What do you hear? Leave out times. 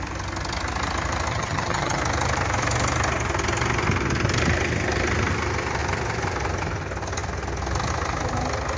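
MTZ-82 tractor's four-cylinder diesel engine running under load in deep mud, its level swelling and easing.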